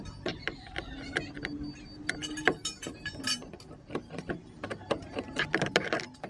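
Screwdriver turning a screw in the plastic pull-handle recess of a car's interior door panel, with irregular clicks and small knocks of the tip and screw against the plastic trim.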